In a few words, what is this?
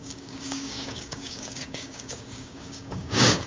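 room tone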